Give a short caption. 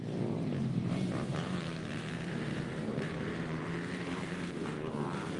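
Several pit bike engines racing together, revving up and down over and over, their pitch rising and falling with each throttle change and gear shift.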